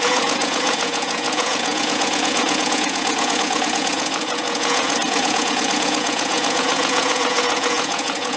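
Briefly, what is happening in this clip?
Antique sewing machine stitching a straight seam through fabric.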